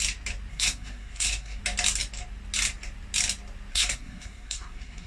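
Hand socket ratchet clicking in short strokes, about two a second, as a 10 mm bolt is worked loose.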